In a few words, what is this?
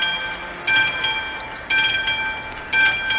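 crossing bell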